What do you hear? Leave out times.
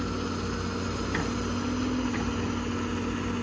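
Heavy construction machine's diesel engine running steadily.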